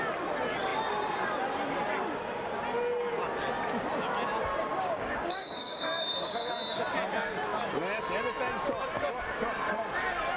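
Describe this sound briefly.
Boxing arena crowd shouting and cheering, many voices at once, with scattered knocks.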